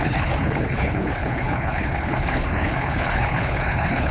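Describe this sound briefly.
Heavy farm-tractor diesel engine running steadily at constant speed, a continuous low drone.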